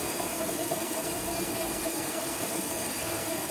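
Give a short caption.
Horizontal band sawmill running as its blade saws through a log: a steady mechanical hum from the electric motor and spinning band wheels, with a constant high hiss of the cut.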